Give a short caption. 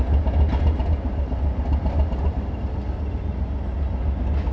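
Hampshire DEMU diesel-electric unit's English Electric four-cylinder diesel engine thumping steadily under power as the train pulls away, with a few wheel clicks over the rail joints.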